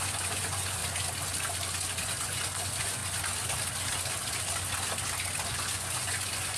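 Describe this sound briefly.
Heavy rain pouring down steadily in a thunderstorm: a dense, even hiss flecked with countless small drop ticks, with a low steady hum underneath. No thunder.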